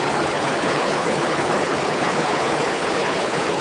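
Steady rushing of falling water from the Pirates of the Caribbean ride's waterfall drop. It is an even, unbroken roar.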